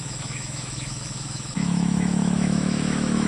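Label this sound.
engine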